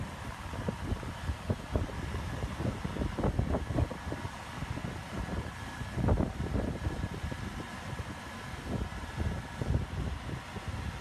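Wind buffeting the microphone in irregular gusts over the rush of water from two Hose Monster flow-test diffusers, which dwindles as the water is shut off.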